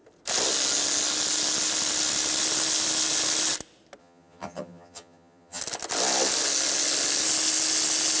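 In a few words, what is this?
power tool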